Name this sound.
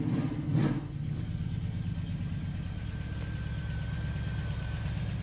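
car engine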